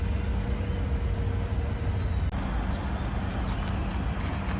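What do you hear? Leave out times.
Steady outdoor background noise with a heavy low rumble.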